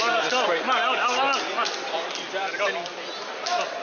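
A man talking close to a fighter in his corner between rounds, coaching him in words too unclear to make out, with a few sharp clicks.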